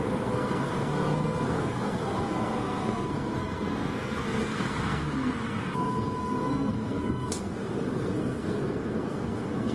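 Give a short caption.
Running noise heard from inside a Tatra T5C5 tram on its track, a steady rumble with the traction motors' whine falling slowly in pitch as the tram slows, arriving at a stop.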